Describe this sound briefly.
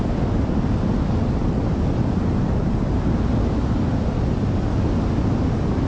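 Steady in-flight cabin drone of a Diamond DA62, its twin diesel engines and airflow running at a constant cruise setting during a gentle formation turn. The sound is a low, even drone, unchanging throughout.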